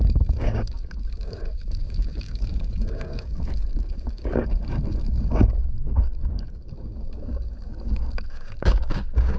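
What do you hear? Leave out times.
Water gurgling and sloshing around an underwater camera during a spearfishing dive, with many scattered knocks and clicks.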